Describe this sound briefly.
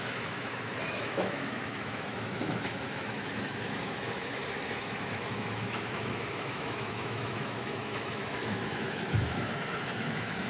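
OO scale model trains running around the track: a steady whirr and rattle of the electric locomotives and their wheels on the rails, with a few faint clicks.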